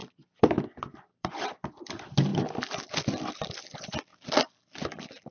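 Packaging being torn open and crinkled as sealed trading-card boxes are unwrapped: a sharp rip just under half a second in, a dense run of tearing and crinkling through the middle, and another rip near the end.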